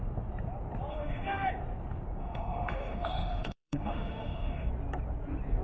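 Distant shouting and talking from players across an open field, over a steady low rumble of wind on the microphone. The sound cuts out completely for a moment just before three and a half seconds in.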